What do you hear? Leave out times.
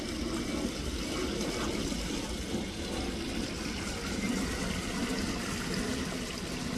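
Pond water steadily splashing and gurgling where a pumped inflow churns the koi pond's surface.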